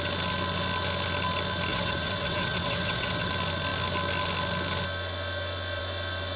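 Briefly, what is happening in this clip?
Fujitsu MPB3021AT hard drive working: its spindle whines steadily under a rapid chatter of head seeks.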